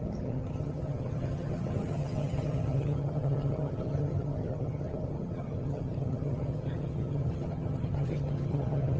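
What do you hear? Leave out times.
Volvo B9TL double-decker bus's diesel engine and Voith automatic gearbox heard from inside on the upper deck while driving, the engine drone pulling in long stretches and easing off between them.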